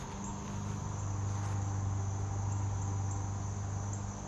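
Insects trilling steadily in the vegetation, a high, even chorus, over a steady low hum.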